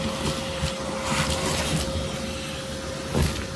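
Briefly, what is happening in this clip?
Vacuum running with a steady whine, its hose nozzle sucking up yellow jackets, comb debris and pebbles from an underground nest cavity, with many small clicks and rattles of material going up the hose.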